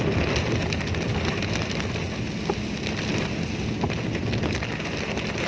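Heavy rain pelting a car's windshield, heard from inside the moving car as a dense, steady hiss with a few faint drop ticks.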